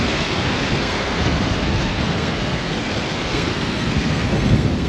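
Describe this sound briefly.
Wind: a steady rushing noise with irregular low rumbling buffets on the microphone, starting abruptly.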